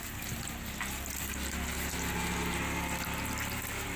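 Water sloshing and dripping in a plastic basin as hands and a sponge scrub termite mushrooms, with scattered small splashes over a steady low hum.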